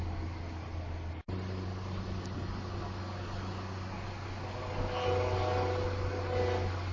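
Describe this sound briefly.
Multi-tone air horns on a bus blaring in long, repeated blasts of several pitches over a steady rumble of road and engine noise. The sound breaks off abruptly a few times.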